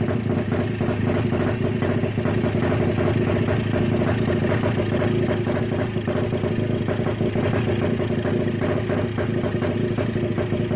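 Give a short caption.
Suzuki Satria FU's single-cylinder four-stroke engine, race-tuned with a ported head, idling steadily with a fast mechanical clatter while it is set up.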